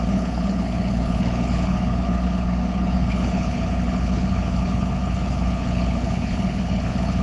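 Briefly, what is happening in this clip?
Kubota U35-4 mini excavator's three-cylinder diesel engine running steadily while the hydraulics work the boom, arm and bucket and swing the machine, with a few short clanks.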